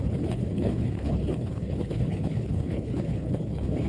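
Pitts S2A biplane's four-cylinder Lycoming engine and propeller running steadily, heard from the open cockpit with wind buffeting the microphone.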